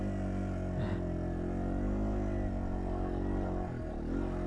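Yamaha TW200's single-cylinder four-stroke engine running under way on the trail, its note wavering slightly, with a short knock about a second in and a brief dip in engine pitch about four seconds in.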